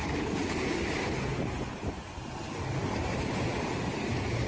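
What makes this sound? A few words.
ocean waves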